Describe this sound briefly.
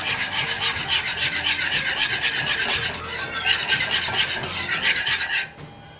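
Wire whisk beating egg mixture in a ceramic bowl, fast and steady scraping strokes against the bowl, while warm milk is added gradually so the eggs don't cook.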